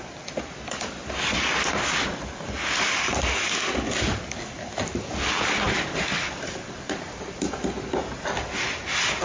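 Scissors cutting through the packing tape along the seams of a cardboard box: several rasping cuts of about half a second to a second, with small clicks and taps on the cardboard in between.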